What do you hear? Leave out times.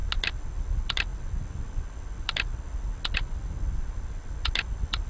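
About fourteen sharp clicks of a computer's mouse and keys, irregularly spaced and some in quick pairs, over a steady low hum.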